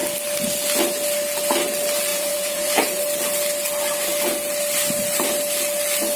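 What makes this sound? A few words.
frying rice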